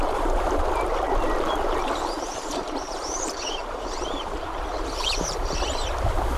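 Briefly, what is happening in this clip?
Small spring-fed desert creek running steadily through a shallow riffle.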